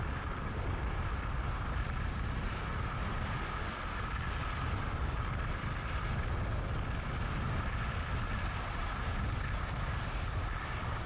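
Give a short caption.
Wind buffeting the microphone and skis hissing over the snow during a downhill ski run.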